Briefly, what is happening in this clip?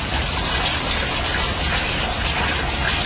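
Rain falling steadily, a constant hiss of water with scattered louder drop hits.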